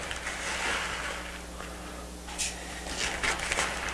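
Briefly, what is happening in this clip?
Red plastic tablespoon scooping powdered calcium-magnesium fertilizer from a plastic zip-top bag into a plastic measuring cup: light rustling and scraping.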